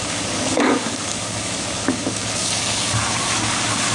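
Onion and tomato masala sizzling in hot oil in a pressure cooker. A sharp knock comes about a second in and a lighter click about two seconds in, and the sizzle grows a little louder past the halfway point.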